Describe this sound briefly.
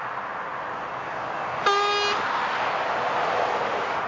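Lorries and other road traffic passing.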